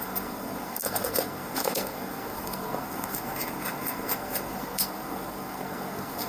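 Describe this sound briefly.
Canon BG-E14 battery grip and EOS 70D camera body being handled and fitted together: scattered small plastic clicks and rubs.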